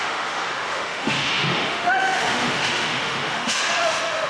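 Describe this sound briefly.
Ice hockey game sounds in a rink: sharp clacks of sticks and puck and thuds against the boards over a steady arena hubbub, with brief shouts from players and spectators.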